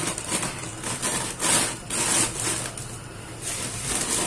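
Plastic roasting sleeve being cut with scissors and pulled open, the film crinkling and rustling in several short bursts.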